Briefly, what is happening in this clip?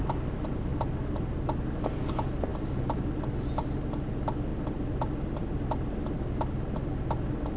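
A car's turn-signal indicator clicking at an even pace over the steady hum of the engine idling, heard inside the cabin.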